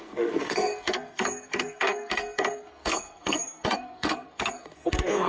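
Hammer blows on steel excavator bucket teeth, each with a bright metallic ring, coming two to three a second with a short pause midway.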